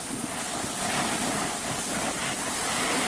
Snowboard Slide Loop Mono 01
Snowboard - Loop.
Other Snowboard loops:
Gear: Tascam DR-05.
snow, gliding, sliding, slide, loop, winter, ice, winter-sport, glide, field-recording, snowboard